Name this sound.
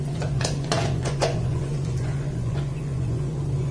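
hum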